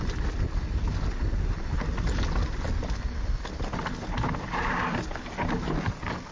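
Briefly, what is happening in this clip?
Mountain bike ride on a rough dirt trail: wind rumbling over the camera microphone, with a steady run of sharp knocks and rattles from the bike over rocks and bumps.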